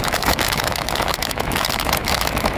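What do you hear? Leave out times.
Wind buffeting an onboard camera on a moving mountain bike, mixed with tyre rumble on a rough farm track and frequent small knocks and rattles from bumps.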